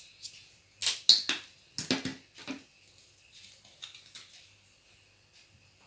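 Painting tools handled on a glass tabletop: a quick run of sharp clicks and clacks about half a second in and again near one and a half seconds in, with a few faint ticks around them.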